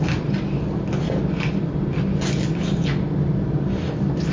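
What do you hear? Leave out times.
A person eating noodle soup with fresh greens: a string of short, soft, irregular mouth clicks and smacks from slurping and chewing, over a faint steady low hum.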